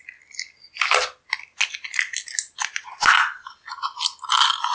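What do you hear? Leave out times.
Clear slime being pressed, poked and kneaded by hand, giving irregular sticky squelches and sharp clicks in clusters.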